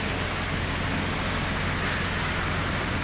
Avenue du Maréchal Gallieni, Paris, France - HELICOPTER Taking OFF - Place des Invalides - France National Day
5 helicopter taking off from the "place des invalides" in front of the "musée des armées" during the french national day.
Recorder: Zoom H5